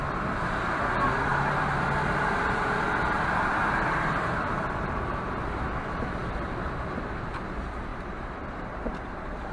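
Steady road noise heard from inside a car driving at about 50 mph on a wet road: tyre hiss and engine drone, easing slightly near the end as the car slows.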